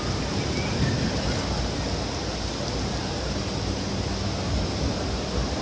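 Heavy rain pouring down as a steady, even hiss, with wind rumbling on the microphone.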